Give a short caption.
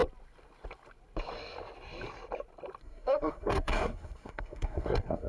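Splashing sea water and a run of sharp knocks and thuds close to a pole-mounted action camera as a swimmer climbs back onto an inflatable banana boat.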